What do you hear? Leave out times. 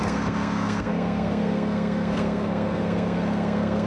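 An engine running steadily at a constant speed, its pitch not changing.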